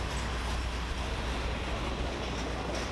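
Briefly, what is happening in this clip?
Freight train of boxcars rolling past close by: a steady rumble of wheels on rail with clicking over the rail joints.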